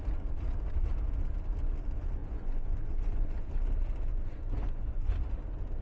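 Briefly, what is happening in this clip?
Motorhome driving along a road, heard from inside the cab: a steady low rumble of engine and tyre noise.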